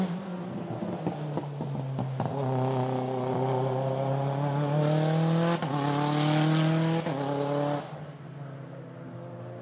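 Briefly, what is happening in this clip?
Turbocharged four-cylinder time-attack race car accelerating hard on track.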